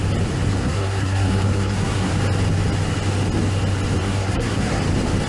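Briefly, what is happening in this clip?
Sri Lanka Railways Class W3 diesel locomotive under way, heard from its cab doorway.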